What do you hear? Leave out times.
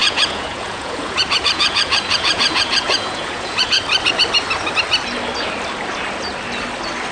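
Common tern calling in fast, rapidly repeated series of sharp, high notes, several bouts in a row.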